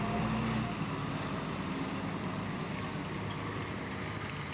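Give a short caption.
Mahindra heavy truck's diesel engine running as the lorry moves past.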